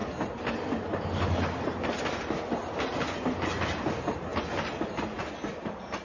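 Passenger train running, its wheels clattering over rail joints under a steady rumble, heard from aboard the carriage.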